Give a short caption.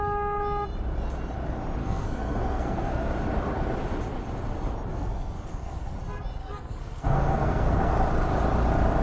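Yamaha R15 V3 single-cylinder motorcycle engine running under way, with wind on the helmet-mounted microphone.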